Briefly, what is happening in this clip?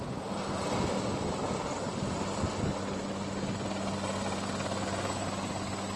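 French Navy helicopter hovering low overhead, its rotor and turbine running steadily with a high steady whine above the rotor noise, during a winch hoist over a lifeboat.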